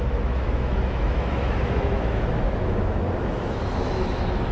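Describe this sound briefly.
Busy city street traffic: a steady rumble of engines and tyres from buses and cars.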